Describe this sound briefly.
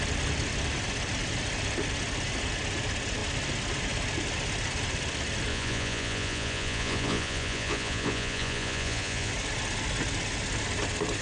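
Car engine idling steadily.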